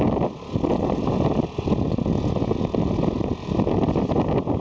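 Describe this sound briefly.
A two-wheeler's small engine running while riding along a rough dirt track, with heavy wind buffeting the microphone.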